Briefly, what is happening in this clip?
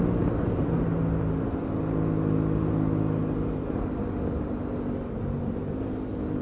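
Aprilia Tuono 660's parallel-twin engine running under way on the road.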